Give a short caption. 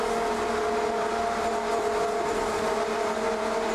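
Škoda 14 Tr trolleybus running, heard from inside the cabin: a steady electric whine of several tones over a low road rumble.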